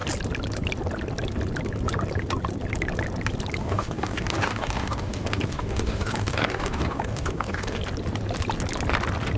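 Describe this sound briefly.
Steady flowing water, an even rushing and trickling with no breaks, used as the masking track of a subliminal recording.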